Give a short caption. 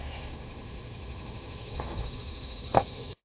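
Steady high-pitched trilling of insects outdoors, with a couple of short light knocks from handling the removed fuel filter element.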